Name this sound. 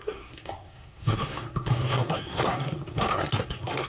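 markers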